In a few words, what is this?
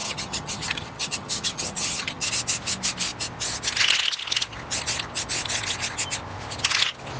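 spray can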